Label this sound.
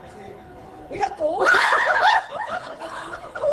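laughter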